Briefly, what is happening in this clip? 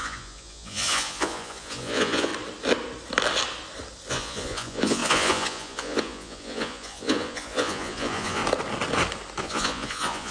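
Shaved ice being bitten and chewed close to the microphone: dense, irregular crunching.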